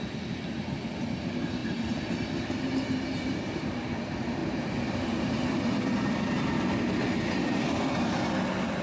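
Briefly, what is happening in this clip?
Trenitalia Intercity passenger train rolling past, its wheels running on the rails with a steady high-pitched squeal over the rumble.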